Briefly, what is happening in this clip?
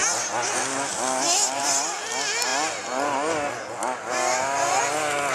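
Small two-stroke engines of several radio-controlled buggies racing, their pitch rising and falling over and over as they accelerate and lift off through the corners.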